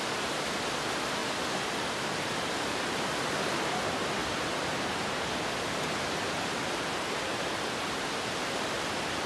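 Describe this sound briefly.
Steady, even rushing hiss with no rise and fall and no distinct events.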